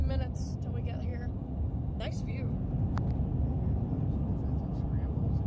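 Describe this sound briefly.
Steady road and engine noise inside a moving car's cabin at highway speed, with a few louder thumps.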